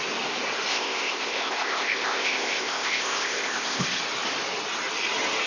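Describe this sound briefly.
Steady rushing of water spray and machinery on a fish processing line, where hand-held hoses are used to clean gutted fish.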